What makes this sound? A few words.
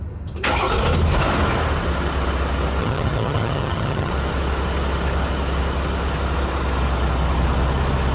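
diesel engine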